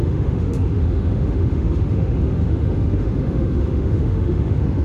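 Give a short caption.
Cabin noise inside an Airbus A320-216 in flight: a steady low rumble of airflow and the CFM56 engines, heard from a seat beside the wing.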